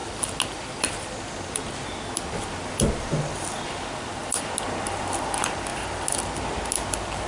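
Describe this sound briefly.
Lock picking in an ERA discus padlock's 4-pin cylinder: a hook pick working the pin tumblers under tension. Many sharp little metallic clicks come at an irregular pace.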